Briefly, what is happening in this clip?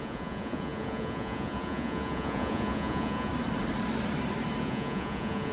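Indian Railways WAP-7 electric locomotive rolling slowly past as it pulls into the platform, a steady running noise of wheels and machinery with a faint high whine.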